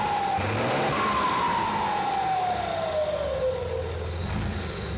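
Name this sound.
diesel engine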